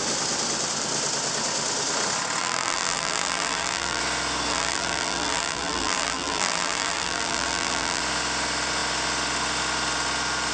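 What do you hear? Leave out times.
Deutz F3L912 air-cooled three-cylinder diesel engine running.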